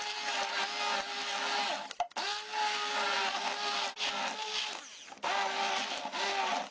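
Immersion hand blender puréeing asparagus soup in a stainless steel saucepan. The motor's whine stops and restarts every second or two, with the churning soup beneath it.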